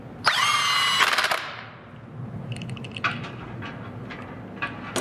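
Impact wrench running lug nuts onto a truck wheel: a short motor whine that drops in pitch as it starts, then a brief rapid rattle of hammering. Shorter rattling bursts follow a couple of seconds later and again near the end.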